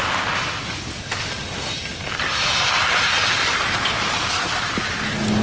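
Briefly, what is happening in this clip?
Concrete mixer truck running steadily with a low hum.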